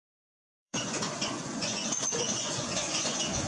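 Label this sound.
motorcycle engine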